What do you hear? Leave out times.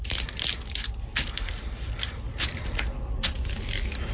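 Clear plastic protective film on a diamond painting canvas crinkling and crackling in irregular short bursts as it is peeled back and smoothed flat by hand.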